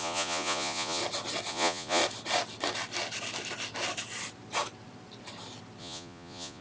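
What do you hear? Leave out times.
Paintbrush scrubbing oil paint onto coarse-textured canvas.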